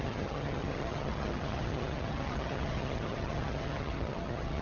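Steady rush of surf and waves breaking against a boulder jetty, with wind on the microphone.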